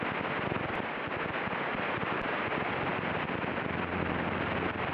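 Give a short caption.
Diamond DA40's engine and propeller at full takeoff power during the takeoff roll, a steady dense noise in the cockpit.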